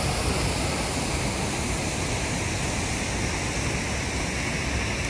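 Steady rush of a tall waterfall plunging into a deep pool below a rock cliff, an even roar of falling water with no breaks.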